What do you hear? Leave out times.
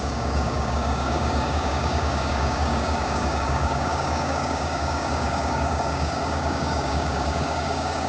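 Heavy diesel earthmoving machinery running loudly and steadily.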